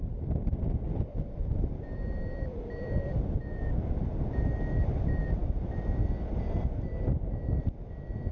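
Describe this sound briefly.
Paragliding variometer beeping in lift.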